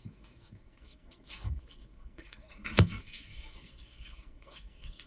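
Baseball trading cards being handled and laid onto a pile on a table mat: soft rustling and light clicks of card stock, with one sharper tap about halfway through.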